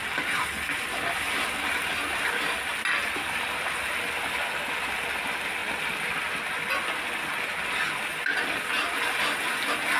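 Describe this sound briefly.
Garlic, onion and green chilli paste sizzling steadily in hot oil in a kadhai while a steel ladle stirs it, clinking and scraping against the pan now and then.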